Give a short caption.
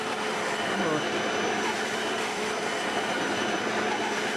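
Hoover Floormate hard-floor washer running steadily as it scrubs and sucks up water over a tile floor: a constant motor-and-suction rush with a steady high whine.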